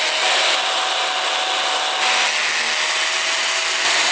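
Handheld electric reciprocating saw, used as a bone saw, running steadily as its blade cuts through the vertebrae of a pork rib cage.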